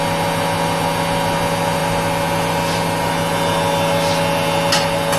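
A steady electrical hum made of several constant tones, with one faint click about four and a half seconds in.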